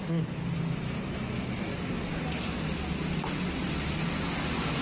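Steady background noise with a low hum, a short voice near the start and a single sharp click about three and a half seconds in.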